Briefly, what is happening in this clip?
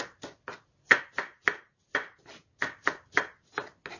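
Chef's knife slicing garlic cloves on a wooden cutting board: quick knife taps on the board in short runs of several strokes, with brief pauses between runs.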